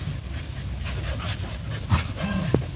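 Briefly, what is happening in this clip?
A group of doodle dogs playing together, panting.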